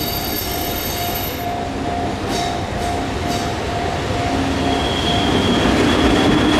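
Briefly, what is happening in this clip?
Japanese level-crossing bell ringing in a steady, fast repeating ding.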